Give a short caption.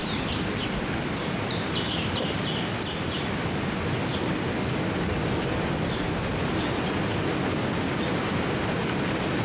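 A bird calling over a steady outdoor hiss.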